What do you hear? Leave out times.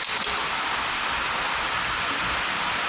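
Metal clanks and clinks of a wrench, bolts and a steel adapter flange as a turbocharger is bolted onto a custom T3-to-T4 exhaust adapter.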